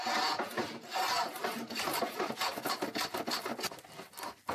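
Hand plane shaving a wooden board, stroke after stroke, each a rasping hiss as the blade cuts a shaving. The strokes come close together at first, then a few separate strokes near the end.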